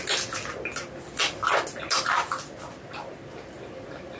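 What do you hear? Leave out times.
Close-up wet mouth sounds of a person eating sauce-coated chicken feet: sticky chewing, sucking and lip-smacking clicks in short clusters.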